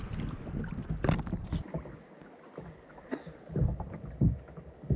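Seawater sloshing and splashing around a diver at the surface beside a floating dive float. There is a sharp knock about a second in and several softer slaps and knocks later.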